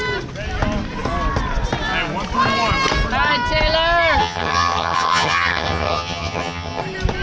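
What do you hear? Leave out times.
Several voices, many high-pitched, shouting and cheering over one another with no clear words, some calls drawn out on a held note.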